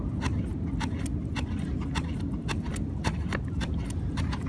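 Primer bulb on a two-stroke petrol strimmer being pressed over and over, making short clicks about three times a second. Each press pushes petrol back up into the carburettor to prime it for starting.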